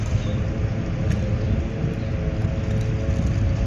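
A boat's engine running steadily, a low drone with a faint steady hum above it.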